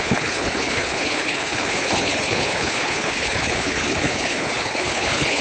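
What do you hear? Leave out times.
Shallow river water rushing steadily over rocks and small rapids.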